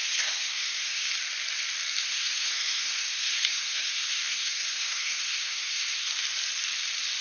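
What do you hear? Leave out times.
Food sizzling in a hot frying pan.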